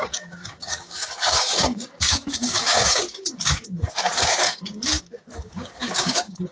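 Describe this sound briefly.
Foil trading-card packs rustling and crinkling as they are pulled out of a cardboard hobby box and set down in stacks, in a run of irregular bursts with light knocks.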